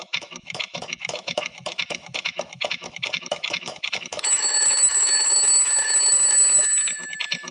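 Clock ticking rapidly, about six ticks a second. About 4.2 s in, a red twin-bell alarm clock starts ringing loudly and steadily, then stops and fades out near the end.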